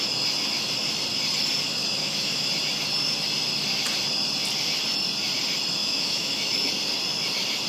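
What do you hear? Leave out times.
A steady night chorus of crickets chirping, several singers at slightly different pitches, with a fine pulsing beat.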